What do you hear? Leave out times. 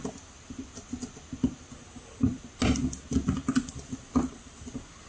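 Lock picking in a Gege AP3000 cylinder: faint, irregular small clicks and light scraping as a pick works the pins in the keyway under tension, with a few sharper clicks scattered through.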